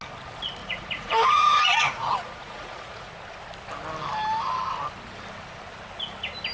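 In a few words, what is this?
waterfowl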